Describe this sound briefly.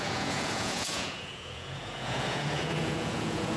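500 kVA diesel generator set running loud and steady.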